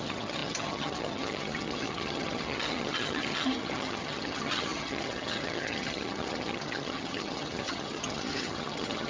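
Igado stew simmering in an open steel pot on the stove, a steady bubbling hiss, with a few faint clicks as broth is spooned out and sipped.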